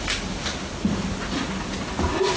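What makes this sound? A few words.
clicks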